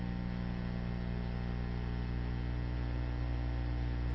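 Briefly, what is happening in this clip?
Steady electrical mains hum, a low drone with a stack of higher steady tones above it and faint hiss, with nothing else happening.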